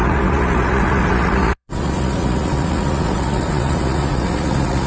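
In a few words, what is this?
truck engine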